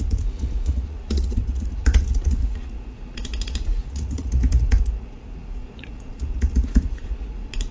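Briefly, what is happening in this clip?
Typing on a computer keyboard in short, irregular bursts of keystrokes.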